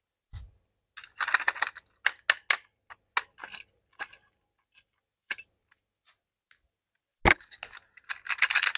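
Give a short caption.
AA batteries clicking and rattling into the plastic battery compartment of a small toy sewing machine, in irregular bursts of sharp clicks and clatter with short pauses between them.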